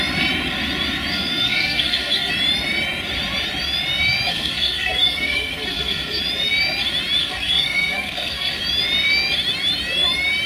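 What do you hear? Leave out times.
Freight train of hopper wagons rolling slowly away on the track.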